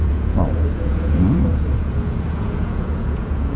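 Steady low hum of road traffic, with a few short pitched sounds that rise and fall.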